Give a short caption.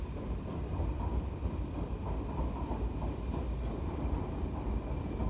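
Odakyu Romancecar LSE (7000 series) electric train moving off and away along an underground platform.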